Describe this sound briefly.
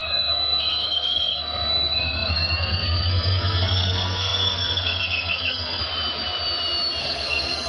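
Diesel locomotive running with a loud, steady high turbocharger whine over a low engine rumble.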